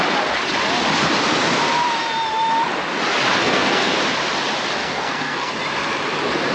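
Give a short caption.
Sea waves washing onto a beach.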